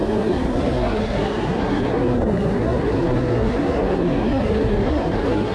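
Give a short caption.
Ocean surf washing steadily against the shore, mixed with wind buffeting the microphone.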